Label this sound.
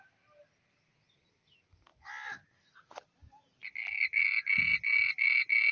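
animal call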